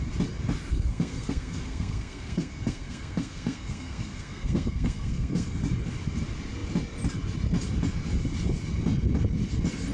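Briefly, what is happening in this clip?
Freight train of bogie hopper wagons rolling past: a steady low rumble with a rapid, continuous clatter of wheels over the rail joints.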